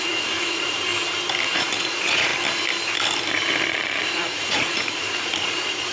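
Electric hand mixer running steadily with its twin beaters in whipped cream, beating it until soft peaks form. Scattered clicks and rattles come between about two and five seconds in.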